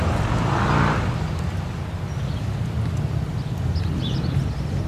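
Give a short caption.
A steady low rumble runs throughout.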